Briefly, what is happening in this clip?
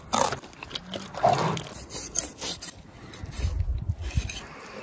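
Raw sturgeon being worked by hand.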